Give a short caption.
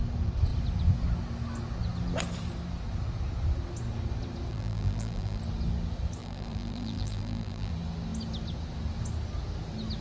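Golf iron striking a ball off the tee.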